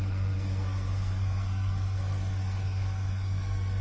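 Steady low electrical hum with faint higher tones from a Stannah passenger lift, the car standing at the floor with its doors still shut.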